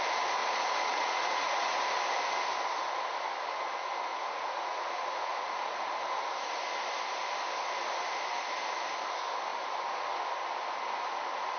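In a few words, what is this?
hair dryer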